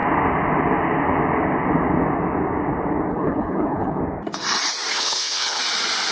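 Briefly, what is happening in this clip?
Estes model rocket's C6-5 black-powder motor firing at liftoff: a long, dull, steady rushing hiss.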